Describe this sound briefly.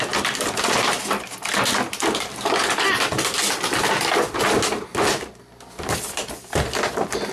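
Cardboard box and clear plastic blister tray of an action figure set being handled, crackling, rustling and scraping with small knocks.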